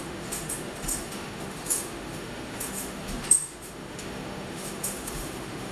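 Close mouth sounds of eating: an irregular run of wet chewing clicks and lip smacks, the loudest about three seconds in, over the steady hum of a room fan.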